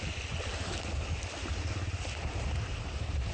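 Wind buffeting the phone's microphone outdoors: an uneven low rumble with a steady breezy hiss and a few faint clicks.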